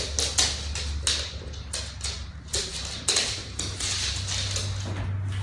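A Siberian husky's paws and claws tapping and scrabbling irregularly on a laminate floor and sofa as it jumps down and moves about.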